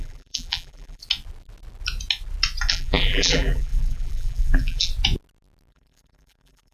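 Scattered mouse and keyboard clicks at a computer, a dozen or so short, sharp clicks at uneven intervals. The sound cuts out to dead silence about five seconds in.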